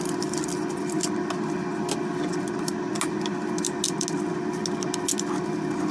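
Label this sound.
tool handling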